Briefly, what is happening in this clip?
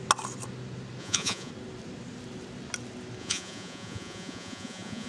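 Glass jar and metal spoon clinking against a ceramic bowl as chopped cilantro is tipped in and stirred.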